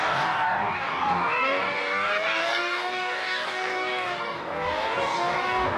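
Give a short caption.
Drift cars' engines revving up and down again and again, with tyre squeal and skidding.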